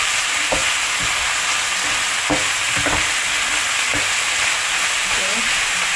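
Chicken pieces and fresh tomato wedges sizzling in a frying pan while being stirred with a wooden spatula, which scrapes and knocks against the pan a few times.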